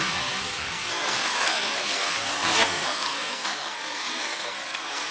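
Wind rushing across the microphone, a steady hiss with a brief louder swell about two seconds in.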